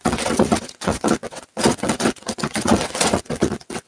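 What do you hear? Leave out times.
Pigeons pecking grain off a wooden board: a quick, irregular run of faint taps.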